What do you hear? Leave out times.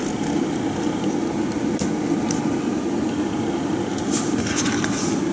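A steady low hum of room noise. Over it come small plastic clicks and rustles as a hand handles a Lego robot's canopy.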